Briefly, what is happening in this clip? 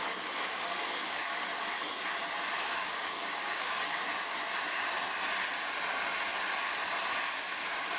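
Airbrush spraying paint.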